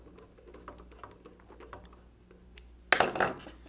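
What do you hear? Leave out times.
A hand screwdriver turning a small steel screw into the metal frame of a 1920s Monroe K mechanical calculator: a run of small, irregular metallic clicks and ticks.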